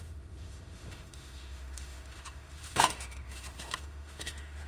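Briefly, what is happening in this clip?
Split wooden kindling sticks knocking and clattering as they are gathered and handled.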